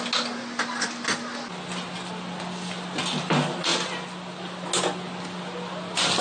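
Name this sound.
amplifier switches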